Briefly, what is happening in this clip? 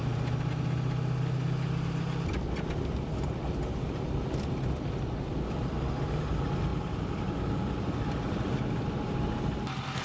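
Pickup truck driving on a gravel road, heard from inside the cab: a loud, steady engine and road rumble.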